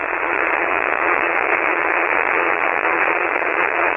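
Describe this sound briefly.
Ham radio receiver on 40-metre single sideband giving steady band noise, a hiss cut off above and below at the edges of the voice channel.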